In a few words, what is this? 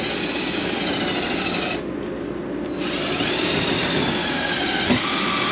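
drill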